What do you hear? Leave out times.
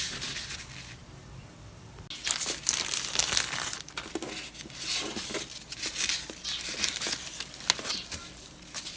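Paper towel tearing and a thin plastic sheet crinkling as they are handled on a desk: a run of irregular rustles and swishes.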